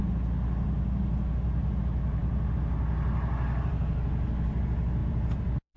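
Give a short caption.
Semi truck's diesel engine and tyre noise heard inside the cab at highway speed, a steady low drone.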